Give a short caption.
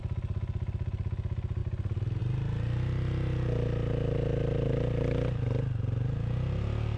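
Dirt bike engine running hard, its revs rising and falling over and over as the throttle is worked.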